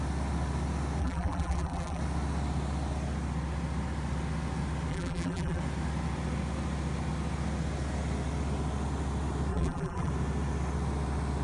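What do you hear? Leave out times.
Light aircraft's piston engine and propeller droning steadily at cruise, heard from inside the cabin: a loud, unchanging low hum with a few steady tones.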